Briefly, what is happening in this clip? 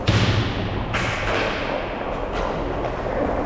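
Inline hockey play: skate wheels rolling on plastic sport-court tiles.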